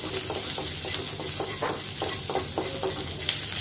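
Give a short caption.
Dried red chillies and crushed ginger sizzling steadily in hot mustard oil in a kadai, while a wooden spatula stirs and scrapes against the pan in frequent light clicks.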